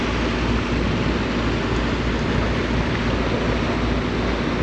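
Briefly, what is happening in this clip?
Steady rushing of wind and water with a low engine hum underneath, as from a motor boat under way.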